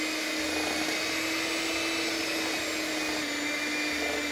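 Electric hand mixer running steadily on high, its beaters creaming softened butter and sugar: an even motor whine.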